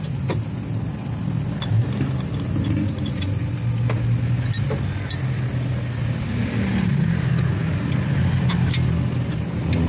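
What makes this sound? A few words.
vehicle engine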